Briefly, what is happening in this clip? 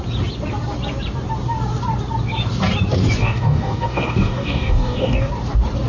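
Backyard chickens clucking on and off, with a few scattered sharp knocks.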